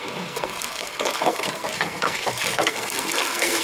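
A hooked trout being brought to the landing net beside a drift boat. Irregular splashes and knocks start about a second in and keep coming, uneven in rhythm.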